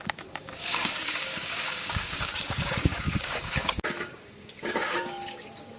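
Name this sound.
water pouring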